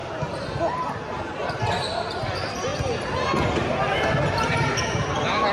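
Basketball being dribbled on a hardwood gym floor, with spectators' voices and shouts in the gym throughout.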